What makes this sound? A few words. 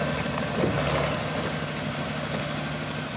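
tractor engine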